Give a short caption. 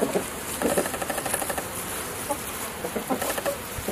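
Chickens clucking softly in short, scattered calls as they forage.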